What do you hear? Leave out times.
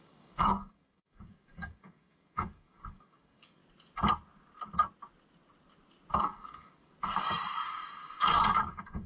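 Irregular knocks and thuds carried through an underwater camera rig as a broadnose sevengill shark bumps against its bait arm.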